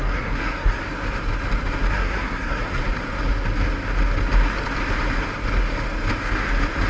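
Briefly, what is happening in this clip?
Yamaha TDM850 parallel-twin motorcycle engine riding through town.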